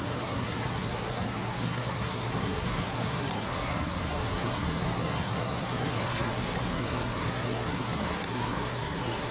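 Steady background rumble of road traffic, with a few faint clicks.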